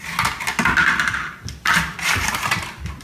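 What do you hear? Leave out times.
Beagle puppy playing with toys on a hardwood floor: irregular bursts of crackling and clicking as a toy is mouthed, shaken and knocked about, with claws tapping on the boards.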